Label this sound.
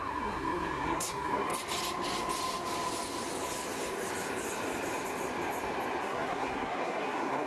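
freight train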